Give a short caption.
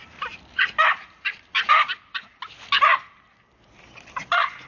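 Norfolk terriers barking up at a squirrel in a tree.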